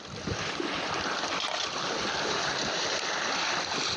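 Sea water sloshing and splashing against shore rocks in a steady wash, with a few sharp clicks.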